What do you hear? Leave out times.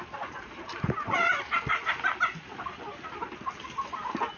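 A flock of hens clucking and squawking over one another as they crowd round scattered feed.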